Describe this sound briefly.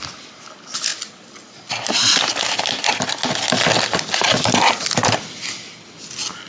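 Clear plastic packaging of nail art sticker sheets crinkling and rustling as it is handled.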